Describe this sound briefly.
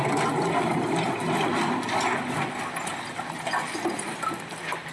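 SANY 225 hydraulic excavator's diesel engine running steadily under load while broken stone is scooped and tipped into a steel dump-truck body, with several long rattling crashes of rock and sharp knocks.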